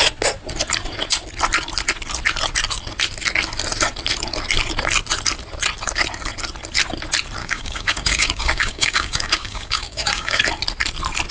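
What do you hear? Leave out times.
Close-miked chewing: a person eating beef-and-tendon meatballs and noodles in soup, a steady run of wet mouth clicks and smacks.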